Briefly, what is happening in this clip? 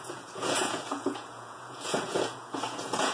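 Scattered clicks and light knocks of objects being handled on a tabletop.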